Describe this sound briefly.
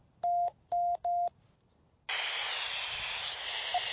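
Morse code on a ham radio.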